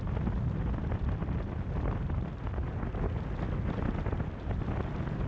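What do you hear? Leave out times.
Steady, loud wind noise buffeting the microphone of a camera on a moving car, over the rumble of tyres on the road at speed.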